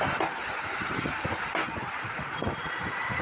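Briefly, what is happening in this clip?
A cardboard smartphone box handled on a glass counter: several light knocks and taps as the box is lifted and opened, over a steady background hiss.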